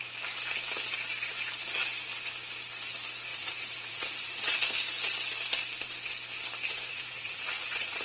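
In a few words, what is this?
frying food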